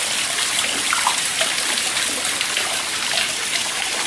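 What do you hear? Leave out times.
A thin waterfall trickling and splashing down a rock face into a shallow pool: a steady patter of falling water with many small drips.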